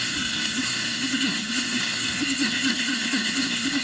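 Circuit-bent Homedics Sound Spa SS-2000 sound machine putting out a glitched, pitch-shifted sound: a dense hiss with a fast stuttering buzz underneath, going on steadily.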